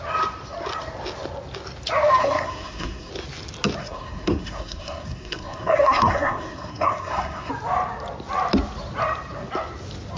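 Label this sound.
dog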